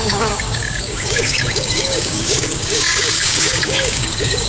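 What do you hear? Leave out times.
Wild animal sounds in the bush.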